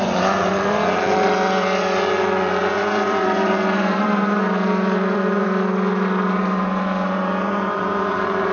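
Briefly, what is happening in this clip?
Engines of two RC aerobatic model airplanes running, their pitch rising and falling over and over as they hold a nose-up hover on the throttle.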